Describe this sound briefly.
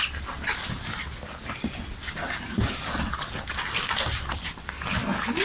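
Young setter-pointer mix puppies tussling on a quilt: faint rustling and scrabbling of paws on fabric, with a few small whimpers.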